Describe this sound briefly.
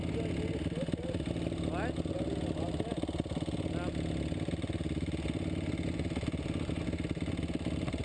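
Dirt bike engines idling steadily at close range.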